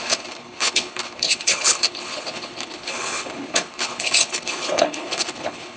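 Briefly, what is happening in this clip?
Light, irregular metallic clicks and taps as steel bolts are threaded by hand into a 47/48RE transmission front pump and its stator support, over a faint steady hum.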